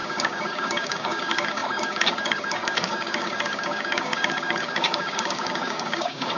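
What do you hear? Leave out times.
RepRap 3D printer's stepper motors whining as the print head moves while printing: for most of the stretch a busy mix of changing tones with many small ticks.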